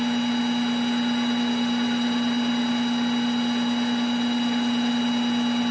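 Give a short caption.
Metal lathe running at steady speed while facing a Remington 700 rifle receiver: a faint, even hum with a thin high whine above it.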